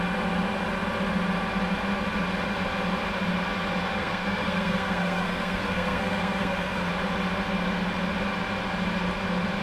Rose Garden, Yambol, Bulgaria - water pumps
underground water pumps filling an artificial pond